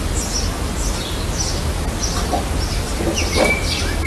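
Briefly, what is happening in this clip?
Small songbirds chirping and calling, with many short high chirps and quick sweeping notes coming in clusters, over a steady low background rumble.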